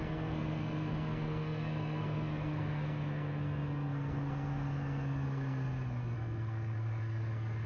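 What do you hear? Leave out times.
Yamaha Venture snowmobile engine running under way, loud and steady.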